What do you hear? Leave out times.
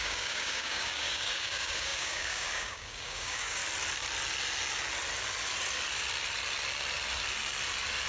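Pole hedge trimmer running steadily as its cutter bar works over a shrub.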